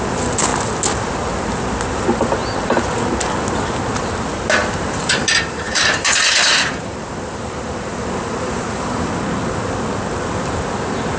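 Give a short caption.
Honeybees buzzing over an open hive, with sharp clicks and knocks of wooden frames being nudged into place with a hive tool.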